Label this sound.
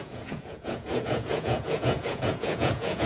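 hand saw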